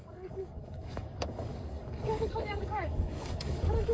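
Steady low rumble of a moving car heard from inside the cabin, with short voiced cries between about two and three seconds in and one sharp knock about one and a half seconds in. The rumble grows louder in the second half.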